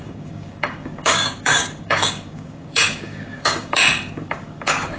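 A metal spoon scraping and clinking against a ceramic bowl as rice is mixed into stir-fried noodle sauce: a run of short, separate clinks and scrapes, about two a second.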